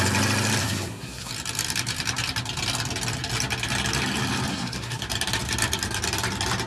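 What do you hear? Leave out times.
1968 Dodge Dart's small-block Mopar V8 running just after being started.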